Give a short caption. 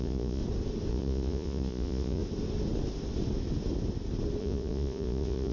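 Loud, steady wind rush buffeting the microphone, mixed with tyre and road noise from a car cruising at freeway speed, with a faint hum that comes and goes.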